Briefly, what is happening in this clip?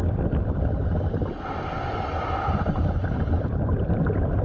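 A scuba diver breathing through a regulator underwater.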